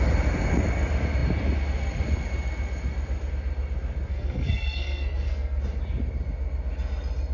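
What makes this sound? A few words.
train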